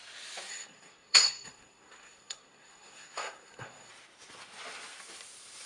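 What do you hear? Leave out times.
Gloved hands moving plastic pitchers, paper towel and a wooden soap mold with a plastic divider about on a steel worktop.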